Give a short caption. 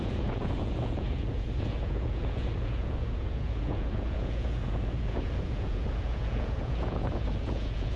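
Wind buffeting the microphone over the steady rush of water and engine rumble of a moving ferry.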